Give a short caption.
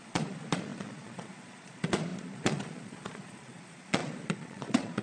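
Aerial fireworks display: a rapid, irregular run of sharp bangs from shells bursting, with a low rumble between them.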